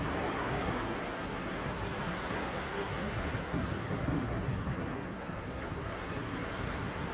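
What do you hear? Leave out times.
Small waves breaking gently on a calm sea at low tide, far out across the wet sand flats: a steady wash of surf that swells and eases slowly.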